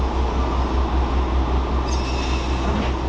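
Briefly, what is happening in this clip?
Tarumi Railway diesel railcar running, heard from inside the cab end: a steady low engine hum with constant running noise.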